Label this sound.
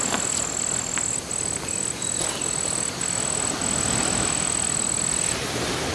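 insect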